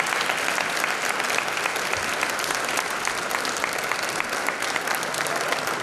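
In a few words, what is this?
applause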